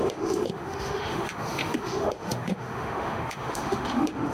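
A string of short, sharp knocks and pops: baseballs being caught in a flat leather fielding pad during a ground-ball drill.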